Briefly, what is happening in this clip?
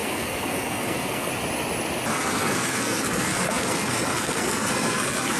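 Steady rush of running water, with a few sudden jumps in level and tone.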